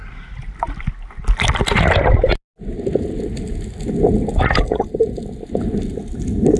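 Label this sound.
water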